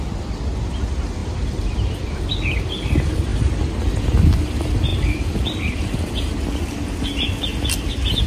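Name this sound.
birds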